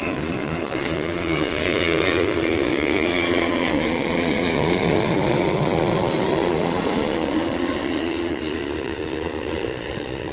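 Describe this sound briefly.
Airbus A350-900 on final approach, its Rolls-Royce Trent XWB engines passing low overhead.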